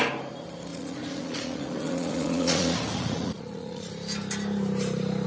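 Handheld electric power tool motor running on sheet steel, a steady whine after a sharp knock at the start. It breaks off abruptly about three and a half seconds in and carries on again at a slightly higher pitch.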